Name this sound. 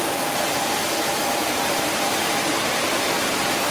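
fan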